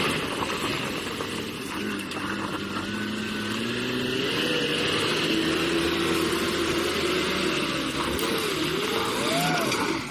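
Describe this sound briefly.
Cab-over box truck's engine revving hard under load as it struggles on a steep dirt track. The engine note holds fairly steady.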